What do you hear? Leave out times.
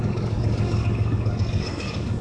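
Freight train of steel coil cars rolling past.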